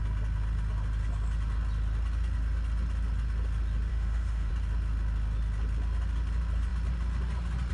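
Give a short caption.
Yamaha 55 hp two-stroke outboard motor running steadily at idle with its cowling on, its lower unit turning in a tub of churning water.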